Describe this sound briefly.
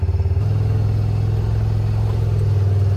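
Side-by-side UTV engine running steadily as it drives over rough woodland ground.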